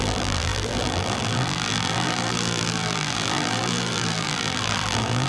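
Suzuki Every DA17V's R06A three-cylinder VVT engine running with the air conditioning on and being revved up and down several times, the pitch climbing and falling in turn.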